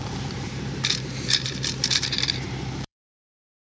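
A car engine idling steadily, with a few light scrapes and clicks about one to two and a half seconds in. The sound cuts off abruptly about three seconds in, leaving silence.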